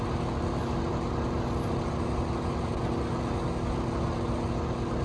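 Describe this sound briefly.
Speedboat engine running steadily at cruising speed, a constant hum over a rushing noise of the hull moving through water.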